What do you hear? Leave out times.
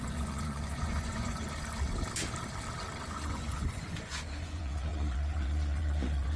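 Samsung ecobubble 8 kg front-loading washing machine filling with water, the water rushing through the detergent drawer into the drum over a steady low hum from the machine.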